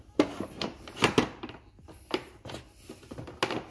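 Irregular knocks, clicks and scrapes of cardboard packaging and boxed equipment being handled and lifted out of a box, several sharp knocks a second or so apart.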